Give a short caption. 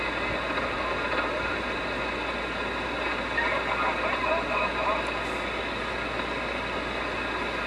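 A Galaxy DX2547 CB base station receiver plays steady hiss and static through its speaker as it is tuned across the channels in sideband mode.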